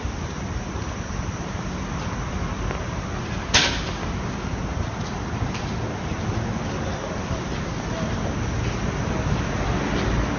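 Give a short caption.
Open-air railway platform ambience.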